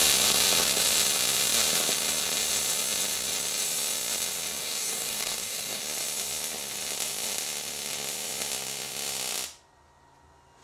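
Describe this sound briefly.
Miller MIG welder running a continuous weld bead on a steel axle tube.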